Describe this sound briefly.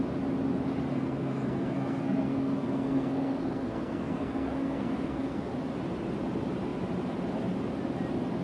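Steady drone of building ventilation machinery: a low, even hum under a rushing of air, unchanging throughout.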